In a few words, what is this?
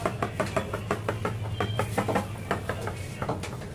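knife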